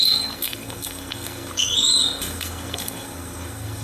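Capuchin monkey chewing spaghetti with lip-smacking clicks, and giving two short, high rising chirps, one at the start and one about two seconds in.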